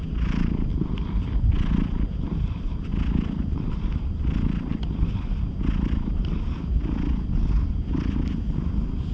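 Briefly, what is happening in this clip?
Cat purring while being stroked: a steady, pulsing low rumble close up, with faint rustling of the hand on its fur.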